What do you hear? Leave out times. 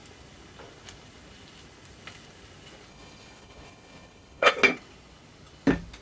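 Cooking utensils and cookware being handled while a breakfast sandwich is assembled: a few light clicks.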